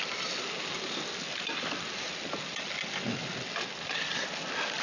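Roast potatoes sizzling in hot fat in a cast-iron pan. A fork clinks sharply against the pan a few times as they are picked out.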